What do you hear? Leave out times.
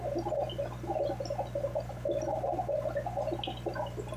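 Aquarium water bubbling and gurgling without a break, with scattered small ticks and a steady low hum underneath.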